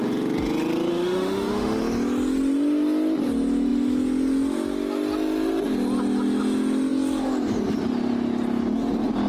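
Twin-turbocharged Ferrari F12's V12 accelerating hard. Its pitch climbs and drops back at three upshifts, about three and a half, five and a half and seven and a half seconds in, then runs steadier. A high whistle rises over the first pull and falls away.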